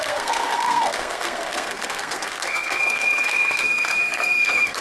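A roomful of people applauding, dense, irregular clapping, with a short falling whistle early on and a long, high, steady whistle held for about two seconds in the middle.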